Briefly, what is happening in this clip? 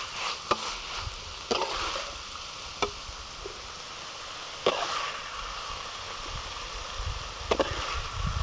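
Stir-fry sizzling in a steel wok, with a metal spatula scraping and clanking against the pan again and again.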